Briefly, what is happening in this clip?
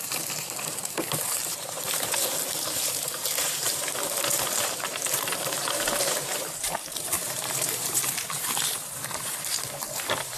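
Mammotion Luba 2 AWD robotic mower driving over forest ground with a branch caught across its front: twigs and dry leaves crackle and snap under its wheels in a stream of sharp clicks.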